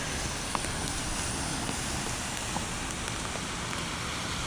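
Steady outdoor street noise over a wet, flooded road, with a few faint clicks.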